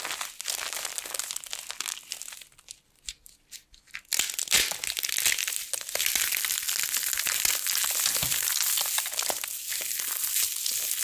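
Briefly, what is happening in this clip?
Dry soap boxes packed with starch cracking and crunching as they are broken. The sound comes in three bouts with short pauses between, each opening with sharp cracks and running on as dense crackling.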